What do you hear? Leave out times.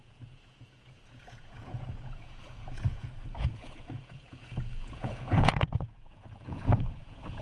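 Kayak running a shallow creek riffle.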